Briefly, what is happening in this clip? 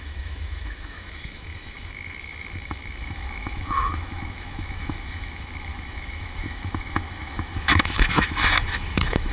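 Wind rumbling on a GoPro's microphone while riding a road bike.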